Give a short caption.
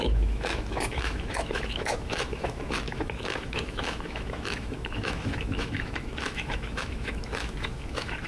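Close-up eating sounds: chewing, crunching and wet mouth noises as cold udon noodles and kimchi are eaten. There are several short, loud bursts of noodle slurping.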